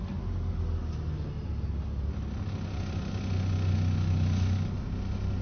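Diesel engine of an Alexander Dennis Enviro400 double-decker bus running, heard from inside the passenger saloon, with a steady low hum that grows louder for a second or two past the middle.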